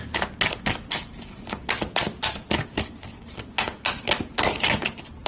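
A deck of tarot cards being shuffled by hand: an irregular run of sharp clicks, several a second, as the cards are split and pushed back together.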